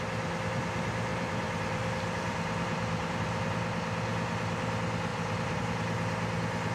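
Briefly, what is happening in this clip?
Small passenger ferry's engine running steadily under way, heard from on board as a constant drone.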